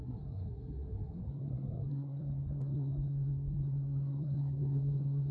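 Brand-new DLE 35RA single-cylinder two-stroke gas engine on an RC plane running at a steady speed on its first start, growing a little louder partway through.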